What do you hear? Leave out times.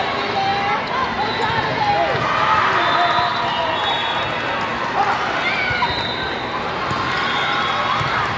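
Echoing din of a busy indoor volleyball tournament hall: many overlapping voices talking and calling, with volleyballs being struck and bouncing on the courts and scattered sharp knocks throughout a rally.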